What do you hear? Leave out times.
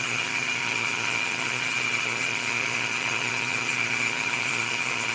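Logan metal lathe running steadily under power feed while a boring bar takes a light cut inside a cast iron chuck back plate. It makes a constant hum with a steady high whine over it, unchanging throughout.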